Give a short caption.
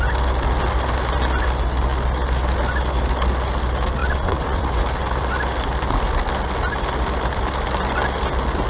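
Steady road and engine noise inside a car driving at about 42 km/h, picked up by the dashcam.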